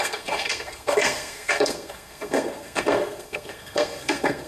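Irregular sharp metallic clicks and clinks, about two a second, of hand tools and bolts as bolts are put in and started by hand.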